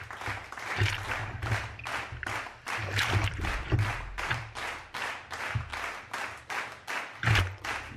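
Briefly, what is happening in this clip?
Shallow surf washing around a skimboard, picked up through a GoPro housing.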